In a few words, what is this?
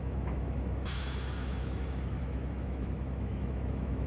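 rumble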